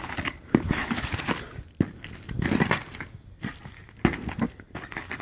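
Ice skate blades scraping and crunching on rough outdoor ice, in uneven strokes with a few sharp clicks.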